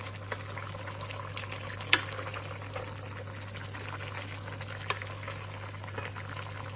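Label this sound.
boiling pot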